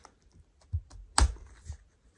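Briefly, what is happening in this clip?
Hands handling a box of capsule-shaped lipsticks: a run of small clicks and taps.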